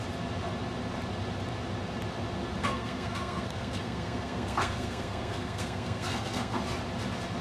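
Steady low mechanical hum in a studio, with a few light clinks of bisque-fired ceramic sections being set onto a steel rod, about two and a half and four and a half seconds in.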